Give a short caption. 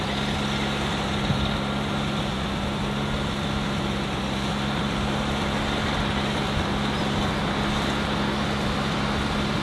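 Diesel engine idling with a steady hum.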